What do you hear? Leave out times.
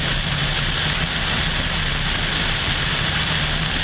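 Cessna 172SP's four-cylinder Lycoming engine and propeller running at a steady drone in flight, heard from outside the airframe under a steady rush of air across the camera.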